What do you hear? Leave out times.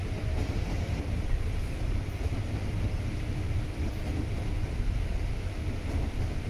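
Volvo B9TL double-decker bus on the move, heard from inside: a steady low rumble of the diesel engine and road noise, with no sharp events.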